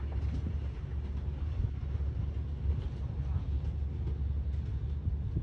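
A train running on the track: a steady low rumble with a few sharp clicks scattered through it.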